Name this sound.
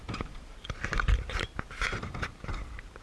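basketball hoop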